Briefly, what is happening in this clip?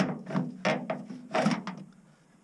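Hands and tools working on the plastic cowl panel and parts under a car's hood: scattered knocks, clicks and rattles of plastic and metal.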